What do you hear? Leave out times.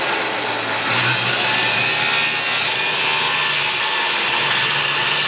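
Corded circular saw cutting wide rough-sawn lumber boards, running steadily under load in long stretches.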